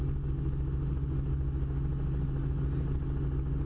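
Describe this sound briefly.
Robinson R44 helicopter in cruise, heard from inside the cabin: a loud, steady drone of its six-cylinder Lycoming piston engine and rotors with a constant low hum.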